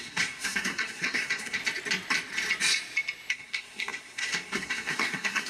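Many sharp claps and stomps in quick succession, the percussion of a stomp-style show.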